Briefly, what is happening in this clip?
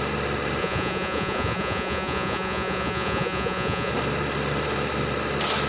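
Heavy diesel engine idling steadily.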